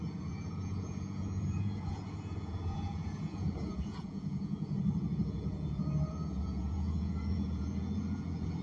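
Cabin sound of an ENC Axess BRT city bus with a Cummins Westport L9N natural-gas engine and Voith D864.6 automatic transmission: a steady low engine drone, which eases near the end, with a faint knock about four seconds in.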